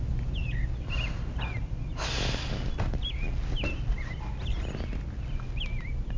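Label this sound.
sigh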